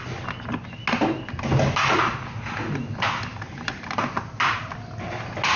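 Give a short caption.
A white plastic socket housing and its wiring being handled and fitted together: irregular clicks, knocks and short scrapes of plastic.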